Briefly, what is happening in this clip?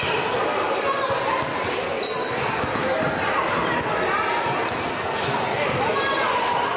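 A basketball being dribbled on a hardwood gym floor, amid shouts and chatter from players and spectators that echo around a large gym. Two short high-pitched squeaks cut through.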